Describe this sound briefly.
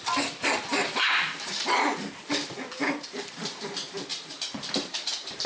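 Four-week-old puppies yipping in short, high calls, one after another.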